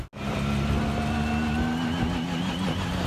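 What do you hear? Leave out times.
Side-by-side off-road vehicle's engine running under way, heard from the seat over low rumble.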